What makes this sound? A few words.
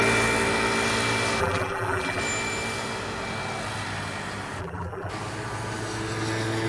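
vehicle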